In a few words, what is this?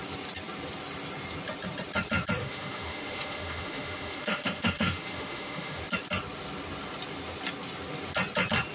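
simmering sauce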